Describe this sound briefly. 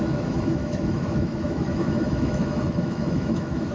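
Inside the cabin of a Boeing 737-700 on the ground: a steady drone of its CFM56 turbofan engines with a continuous whine, over a low rumble from the aircraft rolling on the pavement.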